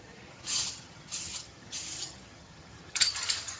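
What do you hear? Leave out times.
Aerosol spray-paint can hissing in about six short bursts as a topcoat is sprayed onto a 3D-printed plastic part.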